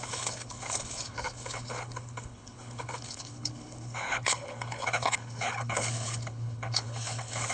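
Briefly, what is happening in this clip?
Small rustles, scratches and clicks of hands wrapping PTFE thread seal tape around a water heater's threaded pipe nipple and handling the plastic tape spool.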